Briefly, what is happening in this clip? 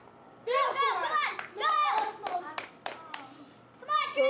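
Children shouting and calling out in high voices.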